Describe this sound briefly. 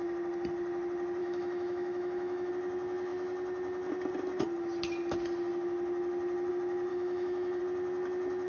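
Small pitching machine's motor humming steadily.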